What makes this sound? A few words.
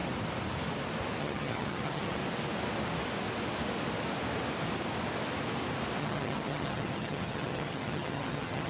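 waterfall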